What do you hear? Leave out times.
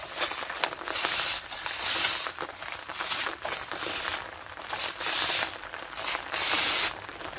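A backpack pressure sprayer's wand nozzle hissing in a series of short, high-pitched spurts of varying length, misting liquid fertilizer onto young corn plants.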